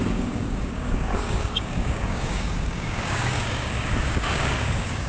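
Steady ride-along vehicle noise: an engine running with wind and road rumble while moving along a wet road.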